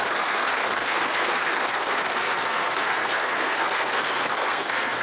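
Audience applauding steadily, breaking off near the end.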